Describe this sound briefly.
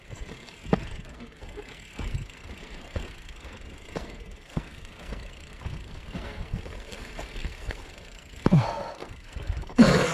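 A gravel bike on 700x38c tyres rolling over rough off-road ground: steady tyre noise with frequent small clicks and rattles.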